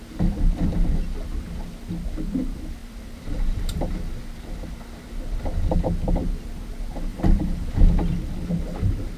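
Water slapping and lapping against the hull of a boat drifting at sea, in irregular low thumps and surges, over a faint steady hum. There is a single sharp click about three and a half seconds in.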